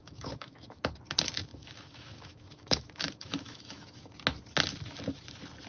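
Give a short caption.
Hands crushing and crumbling dyed chalk blocks: dry, irregular crunches and crackles, with sharper snaps now and then as pieces break off.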